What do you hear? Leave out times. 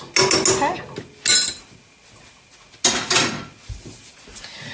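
A utensil scraping and tapping a creamy mixture out of a bowl into a metal pot.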